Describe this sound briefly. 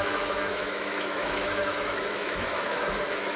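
Electric hand mixer running steadily, its beaters churning a crumbly flour mixture in a stainless steel bowl.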